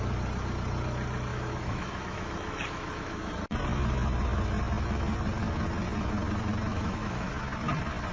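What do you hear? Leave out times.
A 1999 Audi A3's engine idling steadily, heard close to a front wheel as the car creeps, with a few light knocks: the clunk under braking that the owner is trying to trace.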